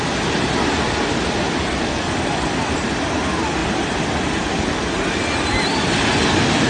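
Steady rush of small surf waves breaking along a shallow beach, with the voices of a crowd of bathers calling and chattering in the background.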